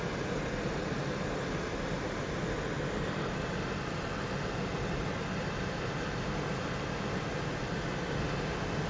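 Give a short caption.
Steady engine and tyre noise heard from inside the cabin of a car driving along a paved highway.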